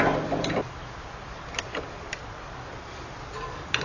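A few short, sharp clicks of hands and tools working the tubing fittings on a gas water heater's control valve, over low room tone.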